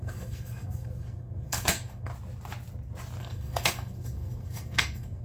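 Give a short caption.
Scattered clicks, light knocks and rattles of hands working a snowmobile's battery wiring and plastic plug connectors, with half a dozen sharper clicks spread through. A steady low hum runs underneath.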